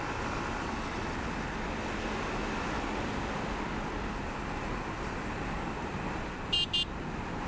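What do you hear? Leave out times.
Yamaha MT-15's 155 cc single-cylinder engine and exhaust running steadily while the bike cruises on the highway, with three short clicks along the way.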